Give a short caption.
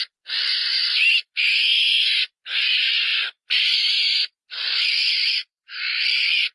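Mongoose (chồn đèn) calls played as a hunting lure.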